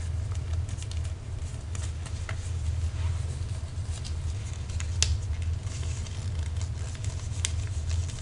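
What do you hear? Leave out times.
Gift wrapping by hand, close up: wrapping paper crinkling and rustling.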